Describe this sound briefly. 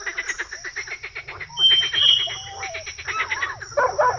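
Many short, high animal calls in quick succession, some rising and falling in pitch, over a steady high-pitched whine.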